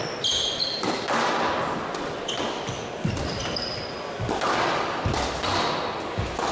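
Squash rally: the ball smacking off racquets and walls every second or two, with short high squeaks of court shoes on the floor between the hits.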